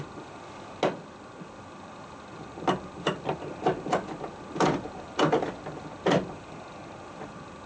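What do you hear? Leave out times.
Rotary programme selector knob of a Pro Action A105QW washing machine being turned, clicking through its detents.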